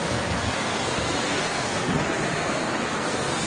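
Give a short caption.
Muddy flash-flood water rushing down an eroded desert channel.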